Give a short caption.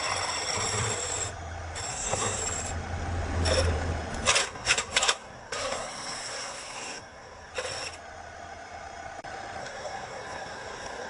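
Wood lathe turning a wooden spindle while a hand-held turning chisel cuts it: a rasping scrape of the blade peeling shavings, in repeated strokes with short breaks, over a steady hum.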